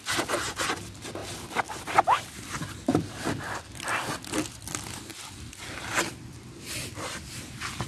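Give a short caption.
Soapy sponge scrubbing over a foam-covered scooter's plastic bodywork: irregular wet rubbing strokes.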